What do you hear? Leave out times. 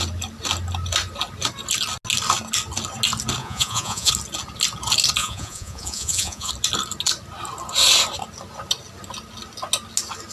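Close-miked eating sounds: chewing, with many small clicks as rice is mixed by hand on a steel plate.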